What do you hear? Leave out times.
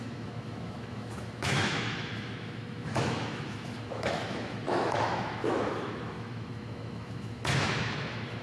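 Volleyball impacts in a large gym: several sharp thumps of the ball being bounced and struck by hand.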